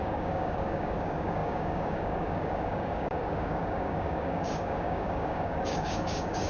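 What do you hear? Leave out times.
Spray booth air handling running with a steady, loud rumble.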